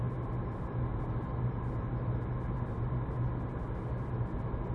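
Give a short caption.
Car cabin noise while cruising steadily at about 50 km/h: a constant low engine and drivetrain hum under even tyre and road noise, heard from inside the car.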